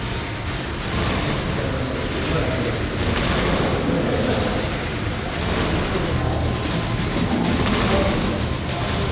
Düsseldorf, Ehrenhof, Museum Kunstpalast, media exhibition - düsseldorf, ehrenhof, media exhibition
media exhibition - paik award 2010 within the nam june paik exhibition - here sounds of a plastic bag motor installation
soundmap d - social ambiences, art spaces and topographic field recordings